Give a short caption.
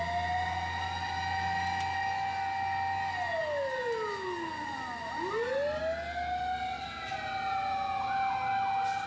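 Fire truck siren wailing.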